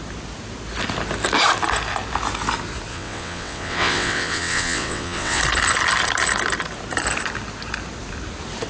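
A shell-shaped case being handled and worked open in the hands. There are a few sharp clicks about one and a half seconds in, then a rasping scrape lasting about three seconds, from about three and a half seconds in.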